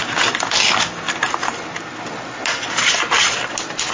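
Stiff plastic blister packaging of a camcorder battery being pried and torn open by hand: crackling and crinkling plastic with several sharp snaps, in irregular bursts.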